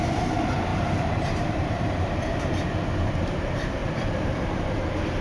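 Osaka Metro Nagahori Tsurumi-ryokuchi Line linear-motor subway train running between stations, heard from inside the car: a steady rumble with a motor whine that drifts slowly lower in pitch.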